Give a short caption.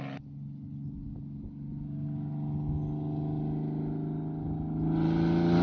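Toyota 2JZ inline-six in a Mk3 Supra accelerating hard, its note rising.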